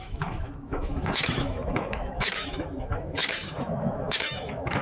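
LCS Air Arms SK-19 .22 calibre PCP air rifle fired in semi-auto: five sharp shots about a second apart, each with a brief high metallic ring.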